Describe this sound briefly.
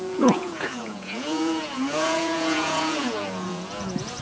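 A radio-controlled Slick 540 aerobatic plane's motor and propeller running overhead: a steady droning tone whose pitch drops and climbs back several times as the throttle is cut and opened through manoeuvres.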